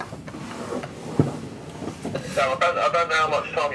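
Stifled laughter from young men trying to keep quiet: a near-quiet room with a few small clicks and a soft thump about one and a half seconds in, then a faint, high, wavering held-in laugh through the second half.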